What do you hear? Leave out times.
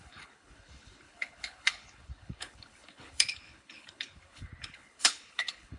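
Irregular metallic clicks and knocks of a spanner and the steel clamp bolts and rings of a manual butt fusion welding machine as the clamps are loosened and a plastic pipe is fitted into them.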